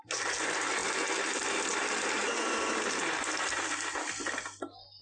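Electric mixer grinder (mixie) running, with roasted sesame seeds, lentils, dried and green chillies and salt rattling in its steel jar as they are dry-ground. It starts about a third of a second in, runs steadily, and is switched off near the end, winding down briefly.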